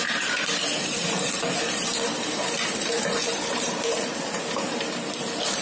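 Boiled eggs frying in hot oil in a pan: a steady sizzle with scattered pops and crackles, easing slightly as the eggs are lifted out of the oil.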